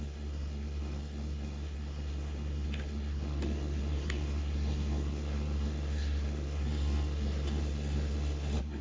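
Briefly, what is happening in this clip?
Snooker balls clicking sharply.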